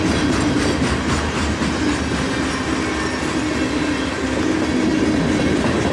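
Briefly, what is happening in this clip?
Canadian Pacific freight train of covered hopper cars rolling past close by, a steady loud rumble of steel wheels on the rails, with a few brief high wheel squeals.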